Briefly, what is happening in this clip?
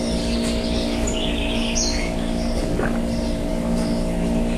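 Small birds chirping in short, scattered calls over a steady low hum.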